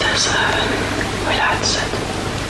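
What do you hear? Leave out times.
Speech only: a person whispering softly on and off.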